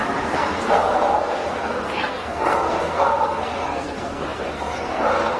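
A dog barking several times over the steady chatter of a crowd in a large indoor arena.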